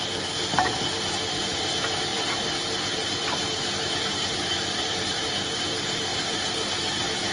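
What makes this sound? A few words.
band saw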